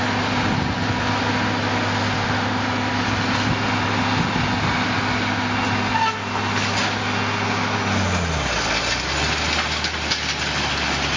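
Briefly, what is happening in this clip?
Caterpillar Challenger MT865C tracked tractor's diesel engine running steadily under load while pulling a Väderstad cultivator through dry ground.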